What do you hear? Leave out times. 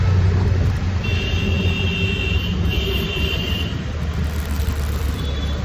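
Scooter riding through city traffic, heard from the pillion seat: a steady low rumble of wind and motor on the microphone, with the surrounding road traffic.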